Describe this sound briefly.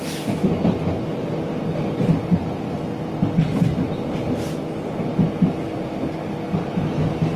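Regional express train running, heard from inside the carriage: a steady low rumble from the track with a constant hum and a few sharp clicks.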